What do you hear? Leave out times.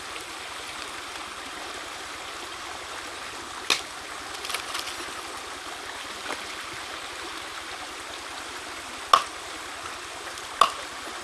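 Cleaver chopping through a chicken onto a wooden chopping board.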